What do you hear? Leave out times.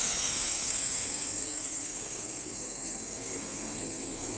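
Aircraft turbine noise on an airport apron: a steady high-pitched whine over a loud hiss.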